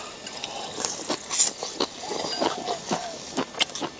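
Close-up eating sounds: a mouthful of crisp blanched beef tripe being chewed and slurped, with many short wet clicks and smacks.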